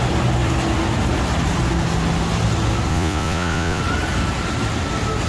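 Street ambience with a steady low traffic rumble. A faint, wavering, high siren drifts in from a distance about halfway through.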